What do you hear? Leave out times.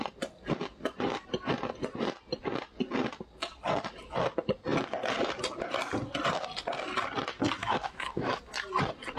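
Crushed matcha ice being chewed, close to a clip-on microphone.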